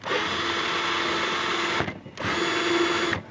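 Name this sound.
drill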